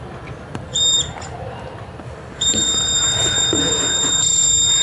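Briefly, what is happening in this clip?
Piezo buzzer of a breadboard laser tripwire alarm sounding one steady high-pitched tone in on-off bursts.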